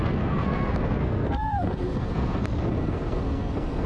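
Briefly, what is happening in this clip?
Heavy wind rush on the camera microphone during a motorcycle ride in traffic, with the motorcycle's engine and road noise underneath.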